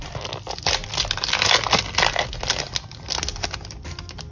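Clear plastic packaging sleeve crinkling as hands handle the wrapped sheet inside it: a dense run of crackles starting about a second in and fading out after about three seconds.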